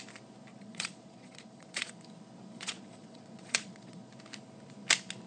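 A plastic 3x3 Rubik's cube being turned by hand. Its layers click sharply about once a second, six turns in all, the loudest about four and a half seconds in, as the moves of an algorithm are done one after another.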